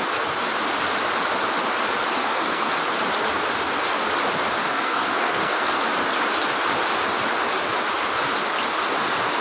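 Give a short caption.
Heavy rain pouring steadily onto a flooded yard, drops splashing into standing water.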